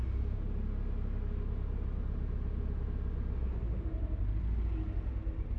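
Nissan forklift's engine idling steadily, a low even rumble.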